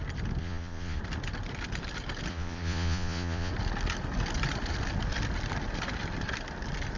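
Steady rumble and rattle of a wheeled dog-training rig rolling fast over a bumpy dirt trail behind a running sled-dog team, with small clicks and knocks throughout.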